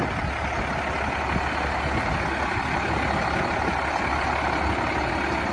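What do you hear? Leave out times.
Diesel engine of a 1992 International 4900 dump truck idling steadily.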